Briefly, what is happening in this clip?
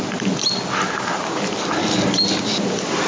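Footsteps on a wet dirt road and handling noise from a handheld camera.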